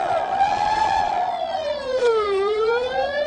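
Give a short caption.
A siren wailing over crowd noise.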